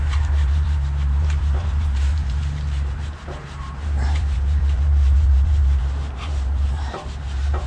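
A cloth rubbing and scrubbing over a motorcycle's drive chain and rear sprocket, wiping off degreaser and WD-40, over a steady low rumble.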